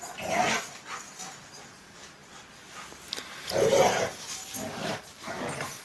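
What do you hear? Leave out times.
Large Turkish shepherd dogs, Akbash and Kangal, barking in rough play while wrestling. The barks come in clusters of short sharp bursts with quieter gaps between.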